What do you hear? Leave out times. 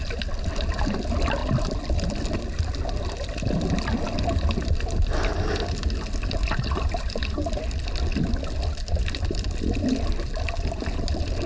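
Water heard through a submerged camera: a muffled, continuous rushing and sloshing as it moves through the water, with many scattered sharp clicks.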